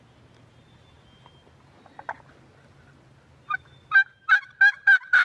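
Wild turkey yelping: a loud run of about nine evenly spaced yelps, some three a second, starting a little under three and a half seconds in after near quiet.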